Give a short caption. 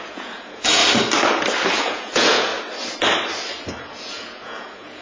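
A series of sharp knocks and thumps at uneven intervals, each dying away quickly.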